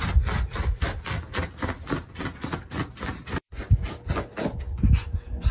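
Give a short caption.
A small puppy digging at a quilted duvet with its front paws.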